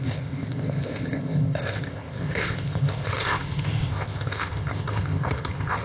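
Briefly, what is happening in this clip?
Dog chewing and crunching a raw salmon head, with irregular sharp cracks of bone and wet licking and mouthing sounds. A steady low hum runs underneath.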